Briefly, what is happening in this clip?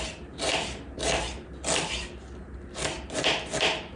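Kitchen knife chopping a peeled onion on a wooden cutting board.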